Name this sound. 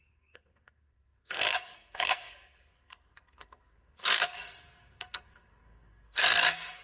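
impact wrench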